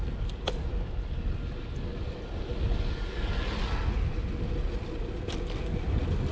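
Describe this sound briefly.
Wind buffeting a chest-mounted GoPro's microphone while riding a road bike, a steady low rumble that swells in places, with a few sharp clicks and knocks scattered through it.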